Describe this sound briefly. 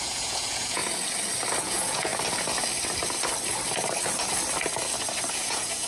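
Water rushing steadily down rain gutters, with colourful wooden balls knocking and clattering as they tumble along the wet gutters.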